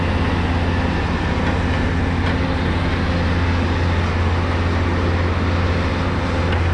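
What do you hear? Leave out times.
Heavy diesel engine of a Volvo A30C articulated hauler running steadily while a log loader fills its bunk.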